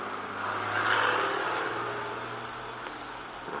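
Farm tractor engine working in a nearby field during manure spreading, swelling about a second in and then fading away.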